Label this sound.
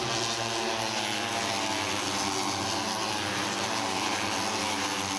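engine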